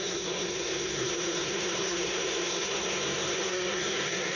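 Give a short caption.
Radio-controlled helicopter carrying burning fireworks.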